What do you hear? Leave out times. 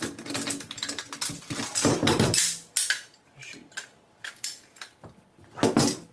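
Metal parts of an M4 carbine clicking and clinking as it is assembled by hand.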